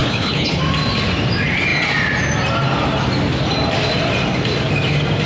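Steady outdoor background noise, with a short bird chirp about one and a half seconds in.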